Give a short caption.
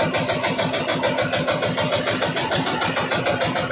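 Outrigger fishing boat's engine running steadily at an even pace.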